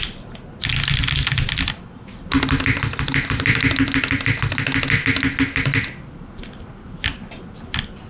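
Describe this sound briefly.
Typing on a KFE CE mechanical keyboard with Gateron KS3 black switches, a polycarbonate plate, GMK keycaps and the case foam removed.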